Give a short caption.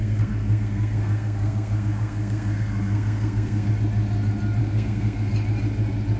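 1975 Chevrolet Caprice's engine idling at a steady speed, a constant low rumble.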